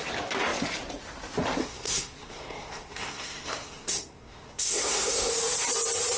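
Spray gun of a Graco 495 ST Max II PC Pro airless paint sprayer. After a few short sounds, the trigger is pulled about four and a half seconds in and a loud steady hiss of paint spraying from the tip starts abruptly, with a steady mid-pitched tone beneath it. The sprayer's pressure has just been turned up to cure a tail in the spray fan.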